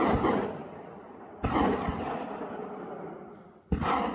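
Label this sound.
gunshot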